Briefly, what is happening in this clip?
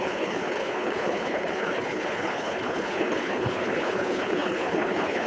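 A river in heavy flood rushing over falls: a steady, unbroken rush of whitewater.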